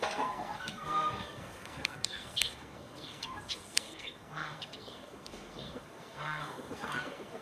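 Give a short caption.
Domestic fowl calling off and on.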